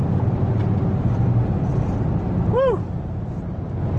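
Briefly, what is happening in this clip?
Steady engine and road noise inside a Honda four-wheel-drive car's cabin, cruising at about 85 mph with the engine near 4,000 rpm.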